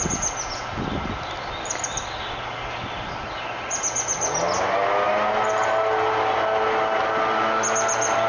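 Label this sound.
bird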